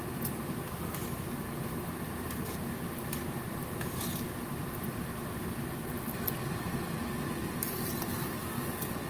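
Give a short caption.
Metal spoon stirring a thick meat sauce in a stainless steel pot, knocking and scraping against the pot.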